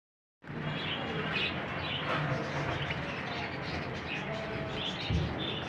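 A flock of caged Java finches chirping: many short, overlapping calls, starting about half a second in.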